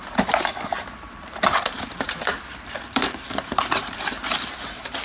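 Small white cardboard box opened by hand: its flaps and packing rustle and crinkle, with a string of short knocks and scrapes.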